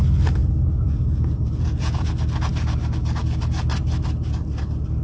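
A coin scratching the latex coating off a lottery scratch-off ticket: a quick run of short scraping strokes, thickest from about two seconds in, over a steady low hum.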